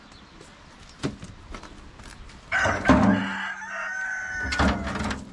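Rooster crowing about two and a half seconds in, a loud call that ends in a long drawn-out note. A single knock comes about half a second in.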